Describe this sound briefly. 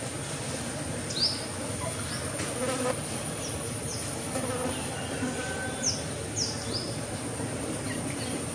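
Steady high-pitched insect drone.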